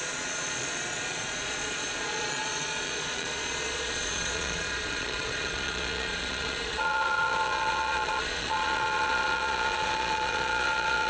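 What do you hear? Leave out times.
Seagate ST-277N 5.25-inch SCSI hard drive running with a steady hum.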